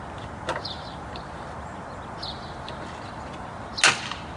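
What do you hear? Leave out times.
Plastic retaining clips of a Dodge Charger's stock trunk spoiler being worked loose by hand: a few light clicks.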